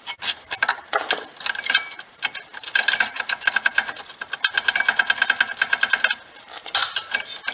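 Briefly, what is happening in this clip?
Ratchet wrench clicking rapidly in long runs with brief pauses, as the 18 mm bolts holding the brake caliper carrier are run in.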